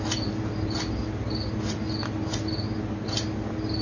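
A cricket chirping in short, even chirps about twice a second over a steady low electrical hum, with a few sharp clicks.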